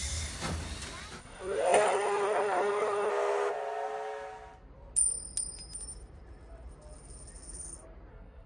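Steam locomotive hissing steam, then sounding its steam whistle, several tones together held for about three seconds. A few seconds later comes a brief high ringing with a few clicks, over a low steady background.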